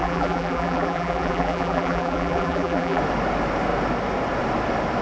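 Steady rushing noise of a Volantex Ranger G2 model plane in low, level flight: airflow and motor heard together.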